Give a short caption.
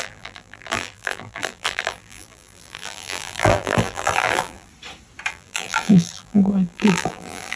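Irregular clicks, taps and rustles of hands handling guitar effects pedals and plugging in power cables.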